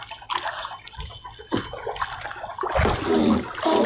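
Sea water sloshing and splashing against a small wooden boat's hull, with a few scattered knocks. Faint voices come in near the end.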